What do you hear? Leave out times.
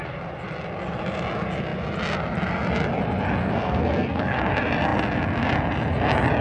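Jet noise from F-22 Raptor and F-35A Lightning II fighters in flight, a continuous deep rumble.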